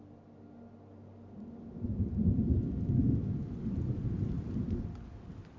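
A long, low rumble of thunder swells up about two seconds in and dies away near the end, after a faint sustained low tone at the start.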